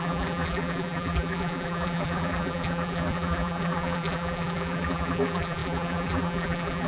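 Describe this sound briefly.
Induction cooker running with a steady, unchanging hum under a pan of boiling broth.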